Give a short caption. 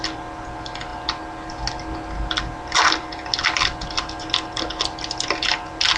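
Scattered light crinkles and clicks of a Pokémon booster pack's foil wrapper being handled and torn open.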